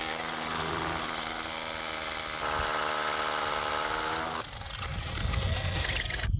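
Cordless Makita 18V SDS-Plus rotary hammer with a 1/2-inch Bosch Bulldog Xtreme carbide bit drilling into a poured concrete foundation wall. It makes a steady, loud hammering whine, and the even note breaks into a rougher, noisier sound about four and a half seconds in.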